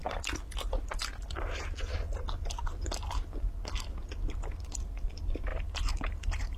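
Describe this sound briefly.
A person chewing and biting into cheese pizza, close-miked: a quick, irregular run of crunching bites and chewing clicks, over a steady low hum.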